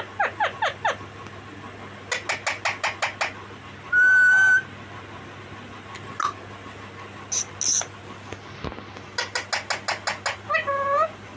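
Rose-ringed parakeet calling: quick runs of short chirps at about eight a second, a brief steady whistle, a single sharp note, and a few drawn-out, bending calls near the end.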